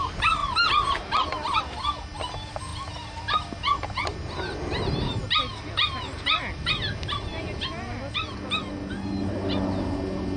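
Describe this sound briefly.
Seven-week-old Australian Shepherd puppies yipping and whimpering.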